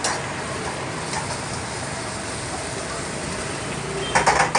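A steady rushing background noise, then, about four seconds in, a quick run of loud metal clanks and scrapes: a steel spatula striking a wok as egg noodles are stir-fried.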